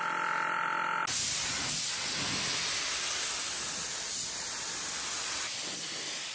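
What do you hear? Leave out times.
Compressed air hissing from a gravity-feed paint spray gun as it sprays paint, with a steady whistle over the hiss for most of the first part.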